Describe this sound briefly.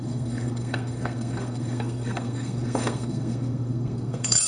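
Handheld power saw with a small cutting disc slicing through a thin perforated steel construction bracket.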